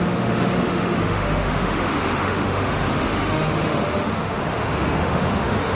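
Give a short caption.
Diesel double-decker buses pulling away and passing in road traffic, their engines revving up and easing off several times over a steady traffic noise.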